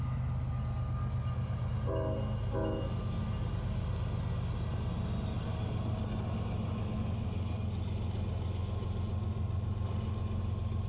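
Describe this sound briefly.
Union Pacific ES44AC diesel locomotive running with a steady low engine drone as it pulls a coal train.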